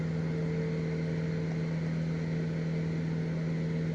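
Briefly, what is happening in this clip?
A steady mechanical hum with a constant low tone and an even hiss, unchanging throughout.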